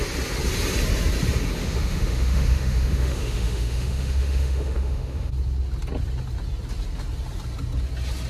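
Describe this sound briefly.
Jeep Gladiator driving: a steady low rumble of engine and tyres.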